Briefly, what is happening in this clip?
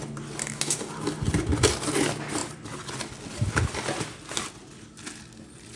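Black bubble wrap and a cardboard parcel being cut open with scissors and pulled apart by hand: irregular crinkling and rustling with occasional snips and tears.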